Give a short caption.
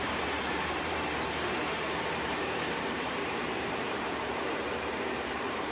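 KiHa 47 diesel railcar pulling away from a station platform.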